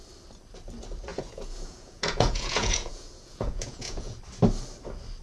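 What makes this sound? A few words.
metal parts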